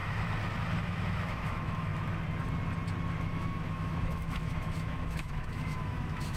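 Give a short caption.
Bus engine running steadily with road noise, heard from inside the moving bus as a low, even drone.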